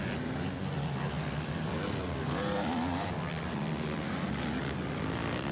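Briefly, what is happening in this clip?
Race quad engines revving up and down, rising and falling in pitch as several ride past on the dirt track.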